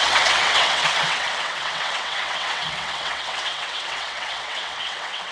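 Audience applauding: dense, steady clapping that slowly dies down.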